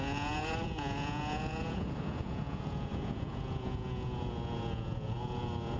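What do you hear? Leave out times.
Husqvarna TE125 two-stroke dirt bike engine being ridden hard off-road, its pitch repeatedly climbing under acceleration and dropping back through the gears.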